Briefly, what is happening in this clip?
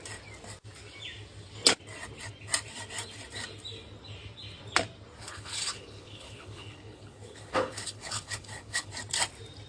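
Knife cutting a large pangas fish into steaks on a concrete floor: irregular scraping and knocks as the blade works through flesh and bone.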